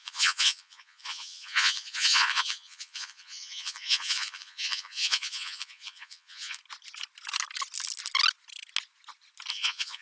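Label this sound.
sander, paper and tape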